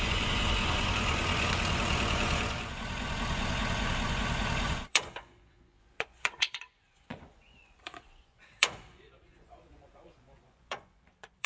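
A loud, steady motor or engine noise with a fast low pulse stops abruptly about four and a half seconds in. It is followed by scattered sharp metallic clicks and knocks from tools being worked against the truck's front steering linkage.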